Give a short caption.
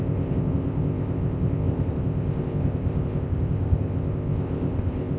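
Steady low rumble of a car cruising at motorway speed: tyre and road noise with engine drone, even and unchanging throughout.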